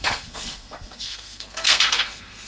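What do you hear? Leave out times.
Scattered faint clicks and knocks over a low background.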